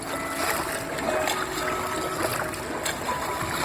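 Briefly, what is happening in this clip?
Small waves lapping and washing over a sandy riverbank, with light splashes.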